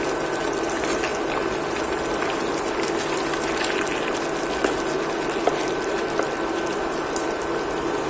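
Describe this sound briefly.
Curry simmering in a pan with a steady bubbling, while a wooden spoon stirs the meat; a few light knocks of the spoon against the pan.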